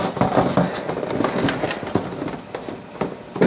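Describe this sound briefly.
Handling noise from a plastic storage bin and a sheet of cardboard being shifted and scraped on a wooden floor, with irregular light taps and rustles. The cardboard is being worked under the upturned bin that holds a trapped mouse.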